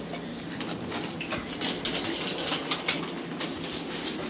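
Plastic grocery bags rustling and crinkling as a kitten scrambles into the pile, with rapid irregular crackles starting about two seconds in.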